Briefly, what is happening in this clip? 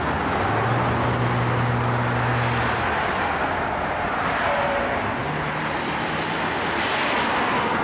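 Steady motor-vehicle noise, engines running with the sound of traffic, swelling and fading several times.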